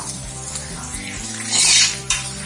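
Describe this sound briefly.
Long slotted metal spatula scraping and clinking irregularly against the inside of an aluminium pressure cooker while stirring chopped onions and green capsicum frying in butter.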